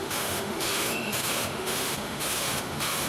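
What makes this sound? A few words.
airbrush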